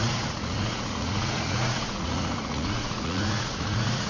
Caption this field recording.
Leaf blowers in the park... what a useless job. Zoom H2 recorder internal mics.